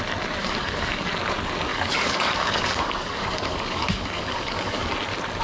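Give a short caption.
Noodles, cabbage and meat sizzling in a hot wok as a spatula stirs them.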